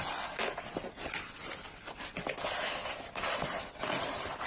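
Rustling and crinkling of a rolled diamond painting canvas and its plastic protective film as they are unrolled and pressed flat by hand on a table, in several uneven stretches with a few sharp clicks.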